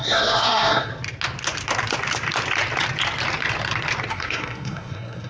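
A round of hand clapping from a crowd, starting about a second in and dying away near the end. A man's voice over the loudspeaker just before it.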